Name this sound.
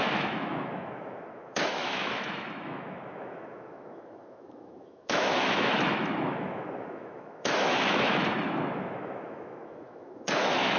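rifle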